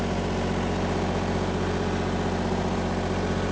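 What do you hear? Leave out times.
Miller Big Blue 400D diesel welder-generator engine running steadily.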